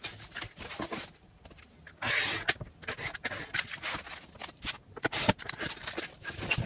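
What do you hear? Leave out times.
A utility knife drawn along a ruler, slicing through watercolour paper in several scraping strokes, with small clicks and knocks from the knife and ruler being handled.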